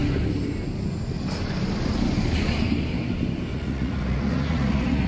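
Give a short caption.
Diesel engines of a line of big farm tractors running as they drive past in close procession, a steady, heavy engine drone. The recording is sped up to double speed.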